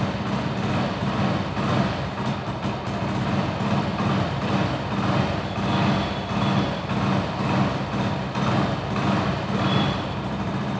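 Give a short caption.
Freshly rebuilt Hero Splendor+ 97 cc single-cylinder four-stroke engine being started.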